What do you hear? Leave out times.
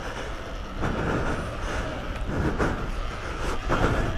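Electric off-road bike being ridden on a dirt track: a motor whine that rises and falls in pitch over a steady rush of wind and tyre noise, with several sharp knocks as it goes over bumps.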